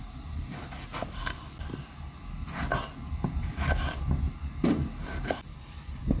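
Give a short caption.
Kitchen knife slicing tomatoes on a wooden cutting board: a series of separate cuts, each ending in a light tap of the blade on the board.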